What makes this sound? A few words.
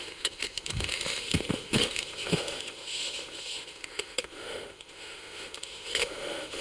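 ice axe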